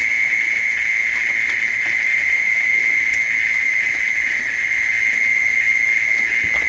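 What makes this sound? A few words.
hum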